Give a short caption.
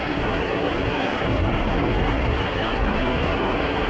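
Strong wind buffeting the microphone in uneven gusts over the steady rush of a fast, swollen mountain stream running in white water.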